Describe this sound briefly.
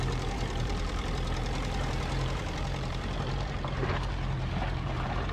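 Ferguson TE20 tractor's four-cylinder engine, running on TVO, running steadily.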